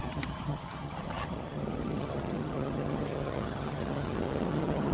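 Wind rumbling on the microphone over the wash of ocean surf, growing louder toward the end, with a few light clicks in the first second and a half.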